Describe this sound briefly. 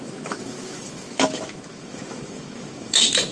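Irregular sharp knocks and clinks of hard objects being struck or set down.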